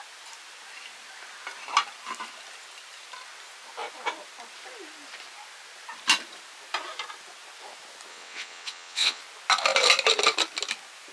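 Scattered clicks and scrapes of a utensil against a pot, as in stirring, with a dense run of rapid clatter about nine and a half seconds in.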